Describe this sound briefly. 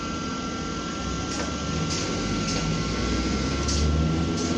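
Old EMU local train pulling out of a station.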